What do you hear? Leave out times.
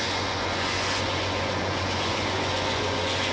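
Norfolk Southern freight train rolling past: a diesel locomotive's engine runs with a steady low hum while the tank cars and boxcars rumble over the rails.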